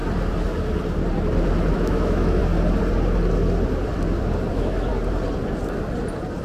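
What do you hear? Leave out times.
Busy pedestrian street ambience.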